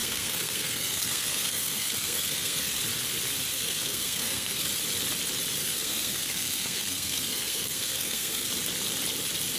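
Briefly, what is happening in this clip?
Thick beef steaks sizzling steadily in hot oil in a black frying pan over a camp burner.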